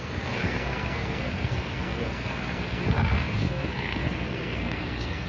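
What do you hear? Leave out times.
Steady, distant drone of a de Havilland Tiger Moth biplane's engine, with wind on the microphone.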